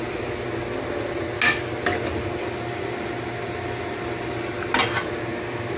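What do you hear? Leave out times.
A metal serving spoon knocking against the pan and plate while rice is dished out.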